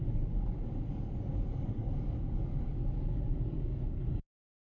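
Steady low rumble of road and engine noise inside a moving car's cabin. It cuts off suddenly near the end.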